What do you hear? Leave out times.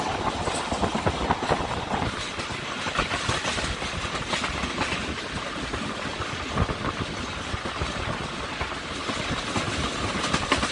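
Passenger train running at speed, heard from aboard: a steady rumble of wheels on the track with frequent clacks over rail joints.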